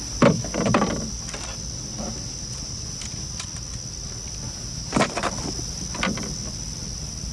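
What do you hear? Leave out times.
Crickets singing in a steady, unbroken high-pitched chorus, with a few scattered knocks and thumps.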